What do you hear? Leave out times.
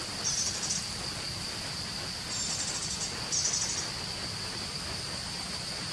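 Forest insects: a steady high-pitched drone.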